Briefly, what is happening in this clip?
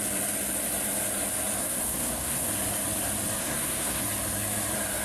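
Pressure washer running steadily with a steady motor-and-pump hum, while its rotary turbo nozzle sprays a hissing jet of water against a brick wall.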